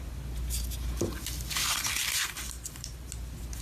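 Rustling and scraping of packing foam and packaging as nail polish bottles are handled and one is pulled out, loudest about two seconds in, with a few sharp clicks.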